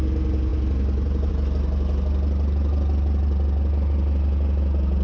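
Clark forklift engine idling steadily with a low, even drone.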